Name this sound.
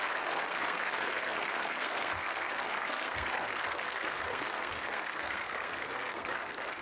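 applause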